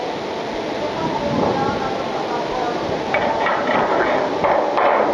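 Light metallic knocks and clinks of small steel tube pieces being handled and set down on a steel door frame, mostly in the second half, over steady workshop background noise.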